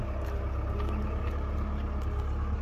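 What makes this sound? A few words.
backhoe loader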